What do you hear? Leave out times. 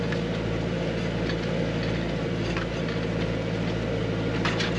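Arbos 3055 tractor's diesel engine running steadily under load while pulling a disc harrow, heard from inside the cab.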